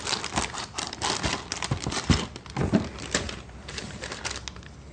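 Packing paper rustling and crinkling as it is pushed aside by hand, then a small plastic bag of chain master links crinkling as it is picked up. Dense irregular crackles, busiest over the first three seconds or so and thinning toward the end.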